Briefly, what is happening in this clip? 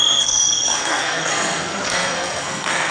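Table tennis point in a sports hall.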